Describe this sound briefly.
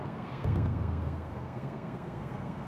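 Steady background noise of road traffic.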